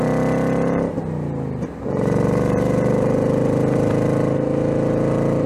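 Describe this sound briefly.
2024 Ford Mustang Dark Horse's 5.0-litre Coyote V8 accelerating hard. The revs climb in three long pulls and fall back between each one.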